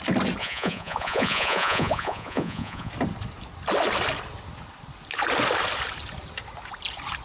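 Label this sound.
fish splashing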